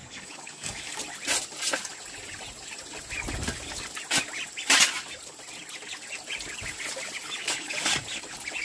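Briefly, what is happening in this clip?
Sharp knocks and clicks at irregular intervals.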